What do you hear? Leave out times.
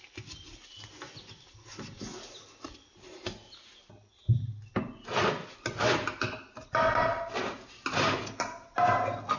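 Sharp clicks and scrapes with a slight metallic ring as the lid of a metal can of wood stain is pried off with a screwdriver.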